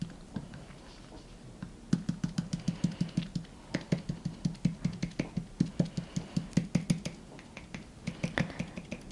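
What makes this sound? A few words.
ink applicator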